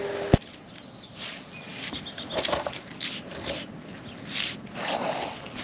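A puppy moving about in a truck camper: scattered light footfalls, scratching and rustling. A steady hum stops with a sharp click under half a second in.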